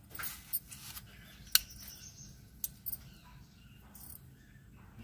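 Kitchen knife peeling the skin off a ripe mango: faint scraping with a few sharp clicks, the loudest a little under two seconds in.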